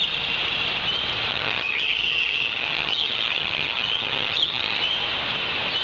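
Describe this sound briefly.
Continuous dense chorus of bird chirps and calls, many overlapping short notes and slides at an even level.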